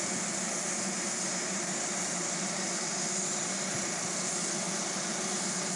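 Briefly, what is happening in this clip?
Heritage-railway passenger train rolling slowly past: the coaches give a steady, even mechanical hum and rumble.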